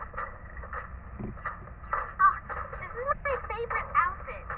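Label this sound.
speech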